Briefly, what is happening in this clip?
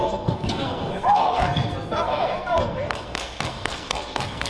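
Basketball bouncing on an indoor court floor in repeated sharp thuds, with players' indistinct voices in the gym.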